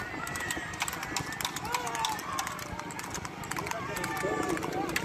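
A horse's hooves clip-clopping fast on asphalt as it pulls a two-wheeled racing cart, under men's shouts and the low, steady running of a vehicle engine alongside.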